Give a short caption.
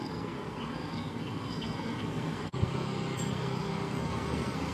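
Toyota Camry with a 2AZ four-cylinder engine driving toward the camera on a concrete road, its engine and tyre noise growing louder as it nears.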